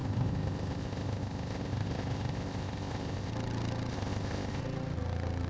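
Motorcycle engine running at steady revs under wind and road noise, its note dropping to a lower pitch about four and a half seconds in.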